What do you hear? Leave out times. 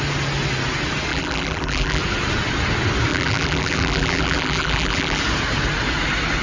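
City street traffic on a wet road.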